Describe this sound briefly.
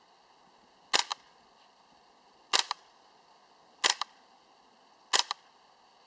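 G&G Combat Machine M4 gas blowback airsoft rifle firing.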